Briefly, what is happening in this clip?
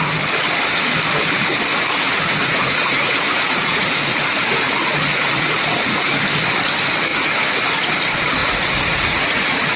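Shallow stream running steadily over rock.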